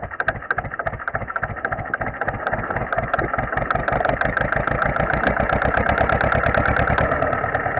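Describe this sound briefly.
Zetor 25 tractor's two-cylinder diesel engine running as the tractor drives along, with distinct exhaust beats.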